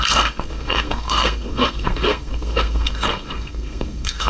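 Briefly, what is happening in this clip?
A person chewing crunchy food close to the microphone.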